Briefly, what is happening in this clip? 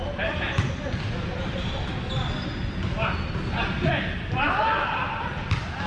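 Indoor volleyball play in a large, echoing gym: repeated sharp smacks of hands hitting the ball and the ball bouncing on the hardwood floor, with players' indistinct calls and chatter. A steady low hum of the hall runs underneath.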